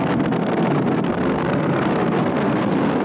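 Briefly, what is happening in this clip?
Strong wind blowing across the microphone: a loud, steady rushing with no breaks.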